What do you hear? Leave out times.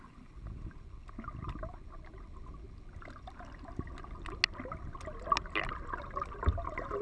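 Water sloshing and gurgling around a camera held just under the surface.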